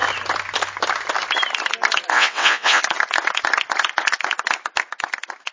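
Crowd applauding with dense clapping that thins out and fades away near the end.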